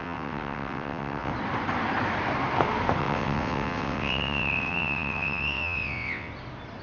Tel Aviv-Yafo, Israel - Main street around 12pm
Street, Car pass, Murmur, Birds
25 March 2016, ~12:00